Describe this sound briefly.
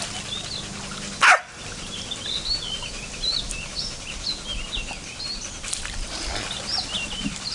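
Short, high squeaky calls in scattered clusters over a low background.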